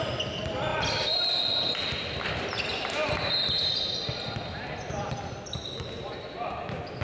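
Basketball game in a gym: the ball bouncing on the hardwood court, players' voices calling out, and a couple of short high squeaks, all echoing in the large hall.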